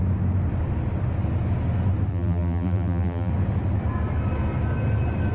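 Car engine and road noise heard from inside a moving car's cabin, a steady low drone. A faint high whine joins about four seconds in.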